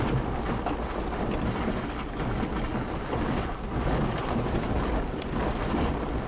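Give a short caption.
Low, steady rumble of a vehicle driving slowly over a rough dirt trail, heard from inside the cab: engine and tyre noise with a few faint knocks and rattles.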